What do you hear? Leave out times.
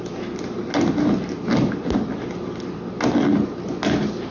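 A cat wrestling a small plush toy on a hard floor: faint irregular scuffles and rustles of paws, claws and fur on the floor and the toy, with a few sharp clicks.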